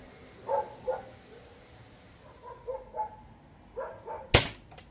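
A dog barks in short yips several times, then, about four and a half seconds in, a single sharp air-gun shot as its projectile strikes a concrete paving stone, followed by a few faint ticks.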